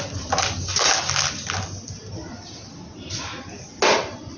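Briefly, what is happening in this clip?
Small decorative pebbles being scraped and picked off the top of a potted desert rose's soil and tossed into a plastic basin: irregular light clicks and rattles.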